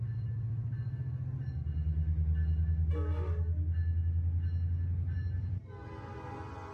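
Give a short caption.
Diesel locomotive working hard with a heavy low rumble, sounding its air horn in salute: two short blasts.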